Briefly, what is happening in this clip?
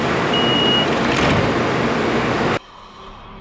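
Streetcar sounds.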